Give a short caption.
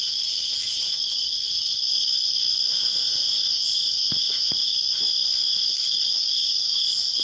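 Insect chorus, chiefly crickets.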